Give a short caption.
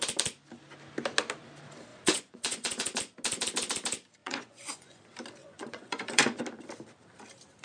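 Pneumatic nail gun firing into pine boards: sharp clacks, some in quick runs, mixed with wooden knocks as boards are handled.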